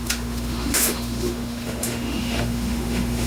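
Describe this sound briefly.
Close-miked eating sounds: a person chewing a taco salad.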